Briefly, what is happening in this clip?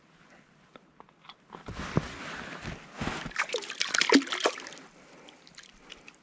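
Shallow lake water splashing and sloshing as a hooked fish is released by hand.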